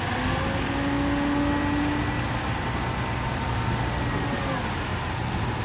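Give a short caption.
Heavy diesel dump truck engines running as the trucks raise their tipper beds to dump soil and rock.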